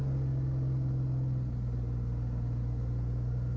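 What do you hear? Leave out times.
Rotax 582 two-stroke engine of an X-Air microlight running at low ground power with the propeller turning.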